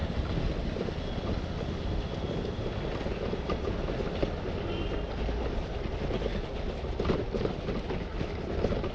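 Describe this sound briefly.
Tyres of a Scott eRide e-bike rolling over interlocking brick paving, giving a steady rattling rumble, with wind noise on the handlebar microphone.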